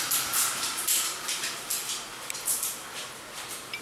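Dogs' paws scuffing and clicking on a hard floor as they move about: a run of short, irregular scuffs and ticks, several a second.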